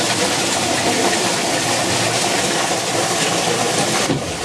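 Steady rushing and rumbling from the Lynton & Lynmouth water-powered cliff railway car, with a brief drop in the hiss near the end.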